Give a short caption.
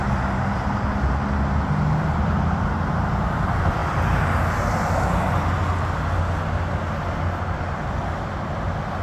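Road traffic: cars passing.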